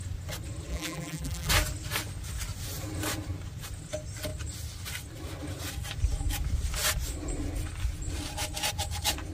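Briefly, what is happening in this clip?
Scattered faint clicks and knocks with light rubbing, as small metal and rubber parts are handled.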